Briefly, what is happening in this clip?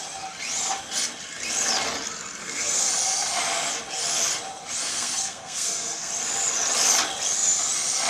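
Electric motor and gear drive of a 1/18-scale Panda Hobby Tetra RC crawler whining as it is driven in bursts on a 3S battery, rising and falling with the throttle, its drift tyres scrubbing on a concrete floor.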